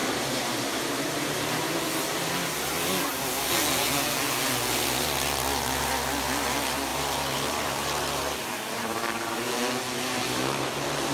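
A pack of winged outlaw dirt karts racing, several small engines running hard together. Their pitch keeps rising and falling as they accelerate and back off.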